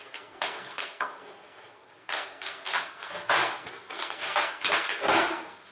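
Packing tape being slit and torn on a large cardboard box, with cardboard scraping and rustling as the box is opened: a run of short, sharp scraping and tearing strokes, loudest about three and five seconds in.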